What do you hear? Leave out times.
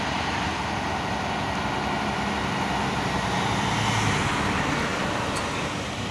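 Ford Transit Custom fire service crew van driving past.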